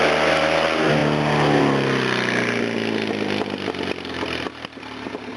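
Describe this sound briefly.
Rally car engine revving hard as it passes, climbing in pitch.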